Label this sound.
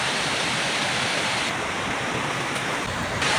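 stream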